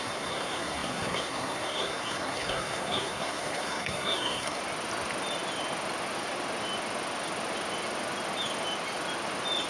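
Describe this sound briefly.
Steady rushing of a mountain creek flowing under a suspension bridge, with faint repeated bird chirps and a few sharp clicks.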